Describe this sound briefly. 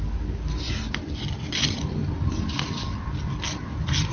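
Folded paper butterflies handled by fingers: scattered light paper crinkles and clicks, over a low steady hum.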